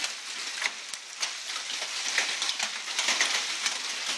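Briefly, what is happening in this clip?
Hailstorm: a dense hiss of hailstones pelting down, with many sharp clicks of stones striking hard surfaces.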